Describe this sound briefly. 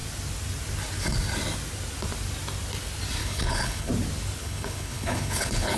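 Needle and cotton embroidery thread being poked and pulled through 14-count cross-stitch fabric: soft rasps and rustles.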